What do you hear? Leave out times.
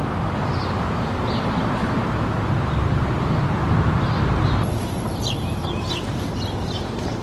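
Outdoor ambience: a steady background rush of distant traffic or wind, with small birds chirping now and then throughout.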